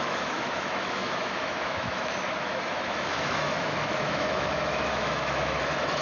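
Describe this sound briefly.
Fire engine's diesel engine running close by.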